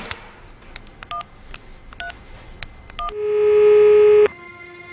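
Silver flip mobile phone being dialled: key clicks and three short keypad beeps, then about three seconds in a loud steady ringing tone on the line that breaks off after about a second, leaving a quieter tone.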